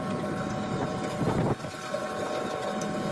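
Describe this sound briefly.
Caterpillar 259D3 compact track loader's diesel engine and hydraulics running under load, with the Hydrabucket attachment's rotating drum grinding through gravel.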